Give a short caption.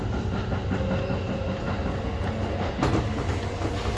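Seibu Tamako Line electric commuter train running along the track, heard from inside the front car.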